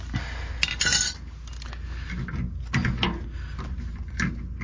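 Steel parts of an AMF 82-30 pinsetter's pit hinge and its tension spring clinking and knocking as they are worked loose by hand: one sharp metallic clink about a second in, then a run of short knocks and rattles near the end.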